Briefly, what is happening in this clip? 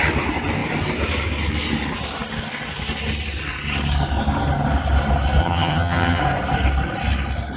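Distant airliner engine noise: a steady low rumble with a hiss above it.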